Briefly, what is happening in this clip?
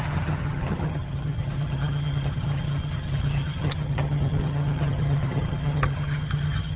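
Older pickup truck's engine running steadily as it drives a forest road.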